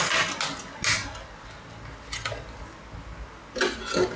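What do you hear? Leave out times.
Small metal wire puzzles clinking and jangling against each other as they are taken out and handled: irregular clusters of sharp clinks with short pauses between them.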